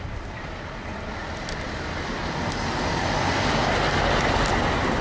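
A road vehicle passing close by, its tyre and engine noise swelling to a peak about four seconds in and then easing off.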